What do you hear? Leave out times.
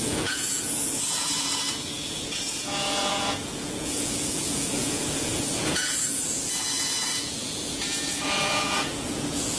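A 20 kW fiber laser cutting 45 mm carbon steel plate: a steady, loud hiss of the assist-gas jet blowing molten metal through the cut.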